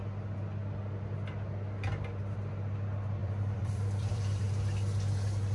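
Convection microwave oven running: a steady low hum with a hiss over it that grows louder about three and a half seconds in.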